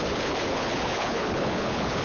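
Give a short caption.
Loud, steady wind rush on the microphone of an action camera riding on a moving motorcycle.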